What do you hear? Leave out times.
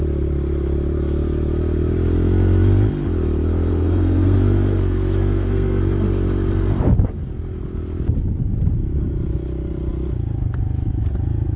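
Honda CRF100F's small single-cylinder four-stroke engine running under load on a dirt bike. The revs climb.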